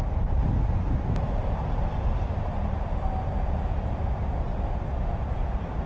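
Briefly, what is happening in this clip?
Steady low rumble of highway traffic on a nearby bridge, mixed with wind buffeting the microphone, swelling now and then.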